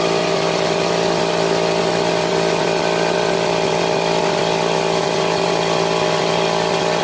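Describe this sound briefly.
A steady machine hum from a running motor.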